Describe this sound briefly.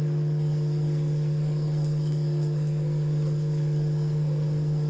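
Steady electrical hum and buzz from an idle PA system.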